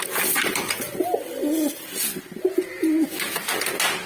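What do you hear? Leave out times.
Domestic pigeon cooing.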